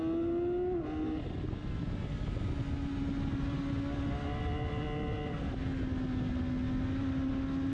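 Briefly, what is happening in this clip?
A sportbike's inline-four engine heard onboard at track speed under steady wind noise.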